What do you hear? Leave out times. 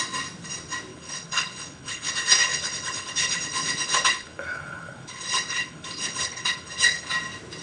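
Hand file rasping on the edge of a thin metal printer plate in rapid short strokes, the plate ringing with a high metallic tone under each stroke. The plate is being filed down to ease a tight fit.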